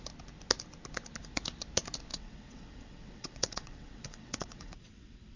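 Laptop keyboard typing: runs of quick keystrokes with a short pause midway, stopping a little after four and a half seconds in, over a low steady hum.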